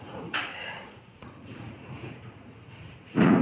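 Rubbing and shifting of bodies and clothing on a wooden treatment cot as a lying man is pulled up into a half-sitting stretch, with a sharp knock about half a second in and one loud thump about three and a half seconds in.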